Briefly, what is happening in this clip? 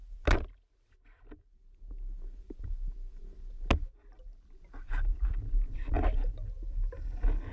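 Band-powered speargun firing underwater.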